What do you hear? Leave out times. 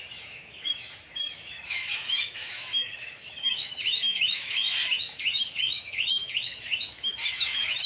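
Many birds chirping and calling together in a morning chorus.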